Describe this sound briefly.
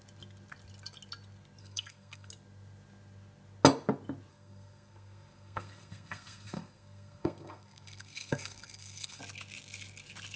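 Shredded cabbage and apple pieces handled in a ceramic dish: scattered small clicks and a sharp knock early on.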